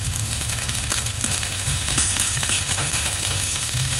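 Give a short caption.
Food sizzling in hot oil in a miniature wok.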